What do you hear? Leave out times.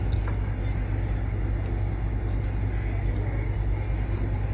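Steady low rumble.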